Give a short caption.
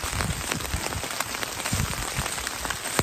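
Steady rain falling in the woods, a dense patter of separate drops.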